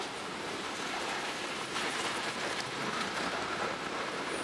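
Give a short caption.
City street traffic: cars running and moving slowly past in a steady wash of engine and road noise.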